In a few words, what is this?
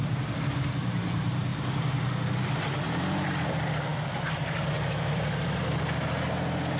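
truck engine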